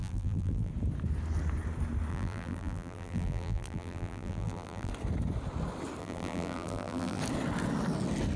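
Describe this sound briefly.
Footsteps on an asphalt track and wind buffeting a hand-held microphone while walking, an uneven low rumble with scattered knocks.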